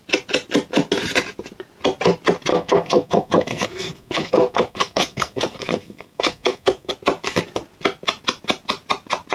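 Finger-sponge dauber dabbed quickly on an ink pad and along the edges of kraft cardstock to ink them: faint soft taps several times a second, in runs broken by short pauses.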